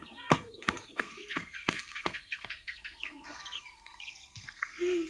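Chickens clucking and small birds chirping, with scattered short clicks and knocks.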